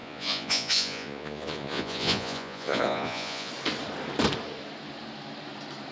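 Handling of a cardboard shipping box packed with bubble wrap while it is being opened: a string of short scrapes, rustles and knocks, the loudest a sharp thump about four and a half seconds in.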